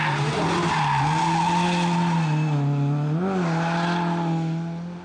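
Ford Escort Mk2 rally car's engine running hard through a corner. Its pitch dips about half a second in, then jumps in a quick rev blip, with the tyres sliding on the asphalt. The sound fades near the end as the car pulls away.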